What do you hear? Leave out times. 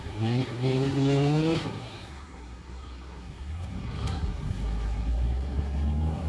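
Off-road 4x4's engine revving hard in surges as it climbs a steep, rough track.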